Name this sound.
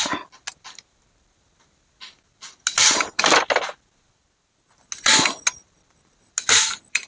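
impacts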